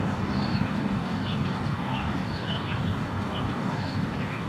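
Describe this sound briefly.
Hoofbeats of a horse trotting on a soft sand-and-dirt arena, with small birds chirping in the background.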